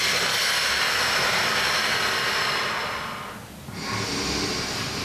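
A woman breathing audibly with the effort of a Pilates roll-up. First comes one long, airy breath that fades out just under three and a half seconds in, then after a brief pause a second, quieter breath.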